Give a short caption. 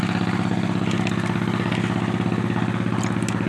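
A small engine running steadily with a rapid, even chugging pulse.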